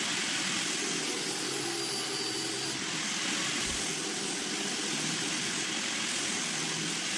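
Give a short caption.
Electric angle grinder fitted with a buffing pad, running steadily at speed with a whine and hum as a small workpiece is pressed against the spinning pad for polishing.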